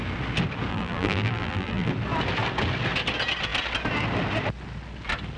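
Early-1930s open touring car driving fast over rough hillside ground: engine and bouncing chassis heard as a dense noisy rush, crackling with many sharp clicks, as on an old optical film soundtrack.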